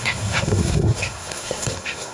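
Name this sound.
dog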